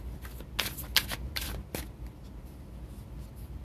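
A tarot deck shuffled by hand: a run of quick, sharp card snaps, densest around a half to one and a half seconds in, then fading to a few faint ticks.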